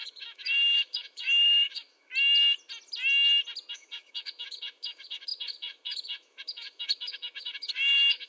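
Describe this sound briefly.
Red-breasted nuthatch calling: a long series of short, high, nasal tin-trumpet notes, louder single calls mixed with quick runs of softer notes.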